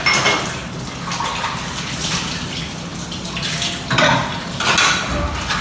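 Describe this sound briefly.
Dishes being washed in a kitchen sink: water running and splashing, with irregular clinks and clatters of dishes and utensils knocking together.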